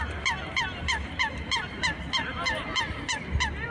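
Geese honking in a steady series, about three honks a second. Each honk falls in pitch, and fainter honks from other birds overlap between them.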